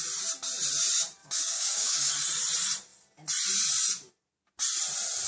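Aerosol can of Raid insecticide spraying in four long hissing bursts of about a second each, with short pauses between them.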